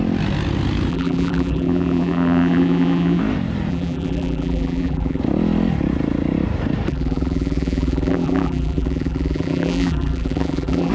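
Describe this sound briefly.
2017 Yamaha YZ250FX dirt bike's 250 cc four-stroke single-cylinder engine running under way on a dirt trail, its pitch rising and falling again and again with the throttle, with some clatter over the rough ground.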